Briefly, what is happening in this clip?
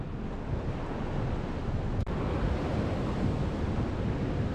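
Rough sea surf churning and breaking against a rocky shore around a small boat, with wind on the microphone.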